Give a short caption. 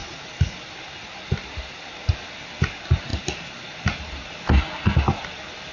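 Computer mouse clicks and keyboard key presses, irregular and scattered.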